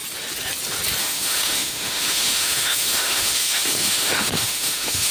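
Dry tall grass rustling and crackling as people push through it on foot, with a few sharp snaps of stems, the loudest near the end.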